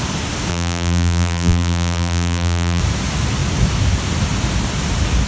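Muddy stream in flood after heavy rain, rushing and churning over rocks in a loud, steady rush of water, with a low rumble underneath and brief low thumps, the strongest about one and a half seconds in.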